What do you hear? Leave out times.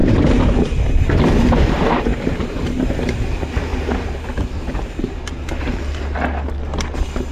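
Mountain bike descending a rocky technical trail: a steady rush of tyre and riding noise, broken by many sharp knocks and clatters as the bike hits rock. It is louder in stretches.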